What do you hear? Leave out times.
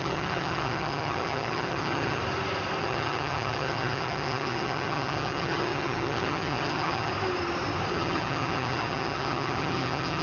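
A large marina forklift's engine running steadily as it lifts a boat into a dry-stack rack. Its pitch wavers briefly a few times as it works.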